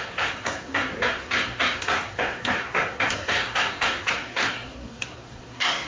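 A hand mixing shredded squash strips into an egg batter in a bowl: rhythmic strokes about three a second, with a short pause near the end followed by one louder stroke.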